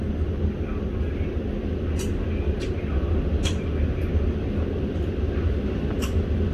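Typhoon wind and heavy surf heard from behind a high-rise window: a steady low rumble, with a few sharp ticks scattered through it.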